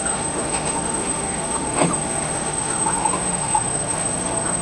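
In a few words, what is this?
aquarium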